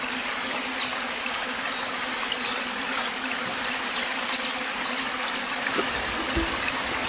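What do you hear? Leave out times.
Outdoor nature ambience: a steady hiss like running water.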